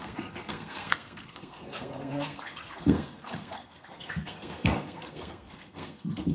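Papillon puppies playing and scuffling on a hard floor: soft puppy vocal sounds with a few short knocks, the loudest near the end.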